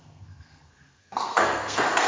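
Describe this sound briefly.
Table tennis rally: a celluloid-type ball struck by rubber paddles and bouncing on the table, each hit a sharp tick with a ringing echo from the hall. A few scattered hits come first.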